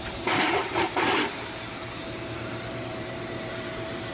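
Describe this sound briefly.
TIG welding arc on a steel pipe-to-flange joint: a steady hiss over a steady hum.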